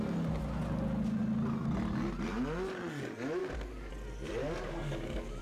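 McLaren 570S twin-turbo V8 with catalyst replacement pipes (decat exhaust), revved in several quick blips, its pitch climbing and falling about halfway through.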